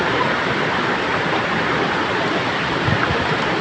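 Steady rush of flowing stream water, with a soft low thump about three seconds in.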